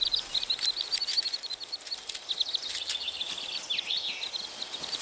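Ducklings peeping: rapid, high, short calls repeated several times a second, over faint outdoor background noise.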